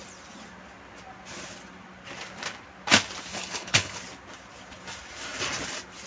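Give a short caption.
Newspaper rustling and rubbing over the glass of an opened LCD TV panel in repeated wiping strokes.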